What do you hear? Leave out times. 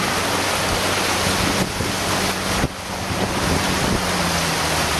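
Motorboat engine running with a strong rush of wind and water.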